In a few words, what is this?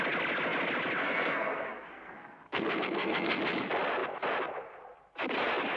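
gunfire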